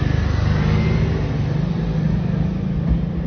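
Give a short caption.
City street traffic with low engine rumble throughout.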